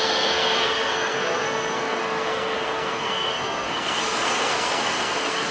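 E4 series Max double-decker Shinkansen pulling out slowly from the platform: steady running noise with a held low tone and a faint high whine, and a hiss joining about three and a half seconds in.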